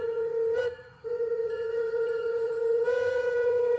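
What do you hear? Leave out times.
Steam locomotive whistle blowing the grade-crossing signal: long, long, short, long.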